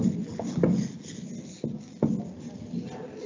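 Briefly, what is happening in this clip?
Handling noise close to the microphone: a series of sharp knocks and clatters with rubbing and scraping between them, as objects are moved about on a desk.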